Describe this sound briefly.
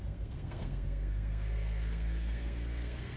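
Car engine and road noise heard from inside the cabin while driving, the engine note rising and falling several times as the car speeds up and slows down.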